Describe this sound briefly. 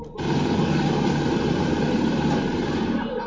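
Film soundtrack playing through a TV's speakers in a small room.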